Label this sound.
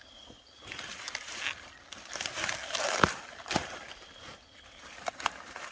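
chicken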